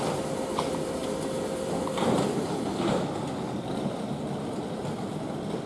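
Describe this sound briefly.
Class 444 Siemens Desiro electric multiple unit standing at the platform, its onboard equipment running with a steady hum.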